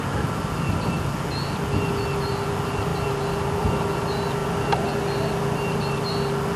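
Steady outdoor background hum and hiss, joined about two seconds in by a faint steady tone, with small high chirps scattered through.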